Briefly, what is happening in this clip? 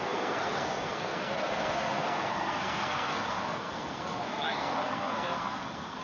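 Large aircraft passing overhead.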